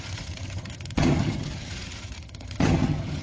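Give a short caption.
Aerial fireworks bursting in the sky one after another.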